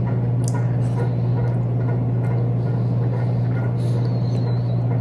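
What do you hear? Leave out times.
A few faint clicks and smacks of someone chewing and picking at chicken feet with her fingers, over a steady low hum that is the loudest sound.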